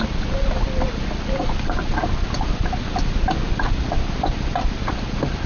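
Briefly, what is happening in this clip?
Transmission oil glugging and gurgling out of a plastic canister as it is poured into a tractor's transmission filler: an irregular run of short gurgles and ticks over a low steady rumble.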